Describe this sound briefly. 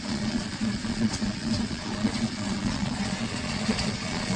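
VzBot 3D printer running a print, its stepper motors and fans making a steady, fluttering hum with faint ticks as the print head moves.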